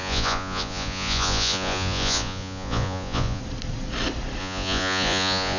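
Rotary cutter trimming a quilt block against an acrylic ruler on a cutting mat: short scratchy cutting strokes and clicks at irregular intervals as the blade runs through the fabric and the ruler is handled.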